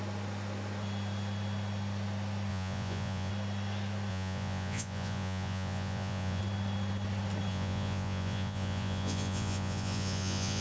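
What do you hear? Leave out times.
Wood lathe running steadily: a low electric motor hum with a faint high whine, and light rubbing as a hand works the spinning ash workpiece.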